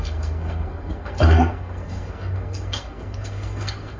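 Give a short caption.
Chopsticks and spoons clicking and scraping against bowls and plates during a meal: scattered small clicks.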